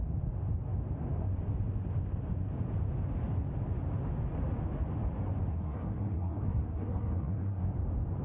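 Car driving at a steady speed: a continuous low rumble of engine and road noise.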